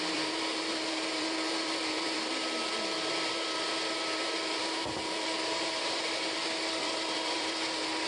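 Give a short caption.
NutriBullet blender motor running steadily at full speed with a high whine, churning a thick load of frozen bananas and frozen blueberries in almond milk that is too frozen to blend easily.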